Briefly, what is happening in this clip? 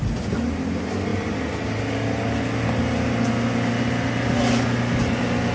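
A motor vehicle's engine passing slowly.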